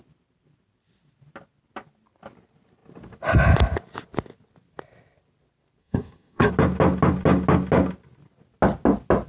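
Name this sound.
knocking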